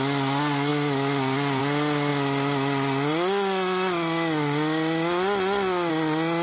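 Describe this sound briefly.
Gas chainsaw at full throttle, ripping lengthwise through an applewood log.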